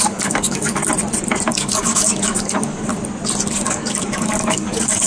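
Silicone spatula stirring hot milk in a non-stick pan as custard mix is poured in, giving irregular scrapes and liquid sloshing, kept moving so the custard does not go lumpy. A steady low hum runs underneath.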